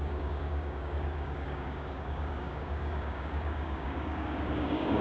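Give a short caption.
Distant C class and T class diesel-electric locomotives hauling a ballast train, a steady low engine rumble as they approach.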